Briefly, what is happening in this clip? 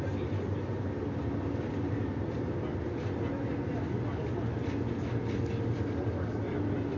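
Inside a moving transit bus: the engine and drivetrain run steadily over low road rumble, with a whine whose pitch steps up and down a few times as the bus speeds up and slows.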